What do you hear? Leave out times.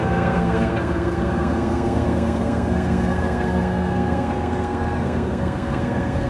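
Vehicle punt's engine running steadily while the punt is under way: a constant drone with several steady tones over a low rumble.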